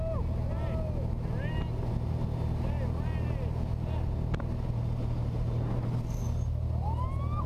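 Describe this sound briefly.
Steady drone of a small propeller plane's engine heard from inside the cabin, with faint voices calling over it now and then.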